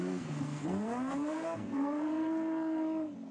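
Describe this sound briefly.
Rally car engines revving hard as the cars pass on a gravel stage, among them a BMW E30, the pitch climbing and dropping again and again with gear changes and lifts.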